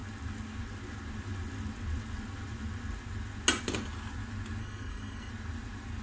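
Tofu and water spinach being stirred with a metal utensil in a pan over a steady low hum. About three and a half seconds in, the utensil strikes the pan once with a sharp, ringing clink.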